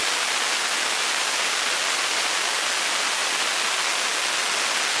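Pratt & Whitney F100 afterburning turbofan running with its afterburner lit in a hush house test cell: a steady, even hissing roar with little deep rumble.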